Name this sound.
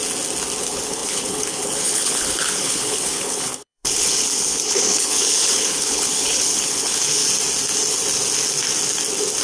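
frying pan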